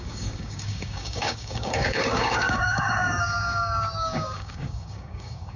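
A rooster crows once, a long, slightly falling call of about two seconds starting around two and a half seconds in. A couple of sharp knocks come just before it.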